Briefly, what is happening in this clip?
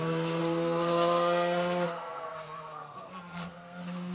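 Škoda Fabia rally cars at full speed on a stage, engines revving up and dropping back through quick gear changes, with tyre noise on the road.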